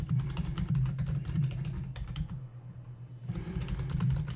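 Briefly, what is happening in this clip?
Typing on a computer keyboard.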